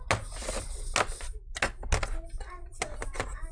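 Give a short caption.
Plastic bottom cover of an HP 17t-cn000 laptop being pried loose around its edge with a thin metal pry tool.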